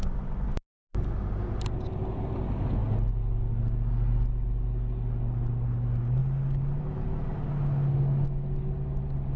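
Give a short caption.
Car engine running steadily at highway cruising speed, heard from inside a moving car.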